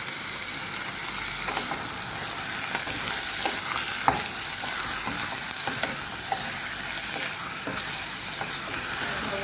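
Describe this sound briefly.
Prawns and onions sizzling as they fry in a pot, with a wooden spoon stirring and scraping through them.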